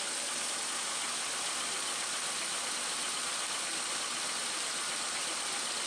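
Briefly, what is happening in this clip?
Lego-brick model Walschaerts steam engine running on suction from a vacuum cleaner: the vacuum cleaner's steady rushing noise together with the running of the model's pistons and valve gear, with a faint steady whine that comes and goes.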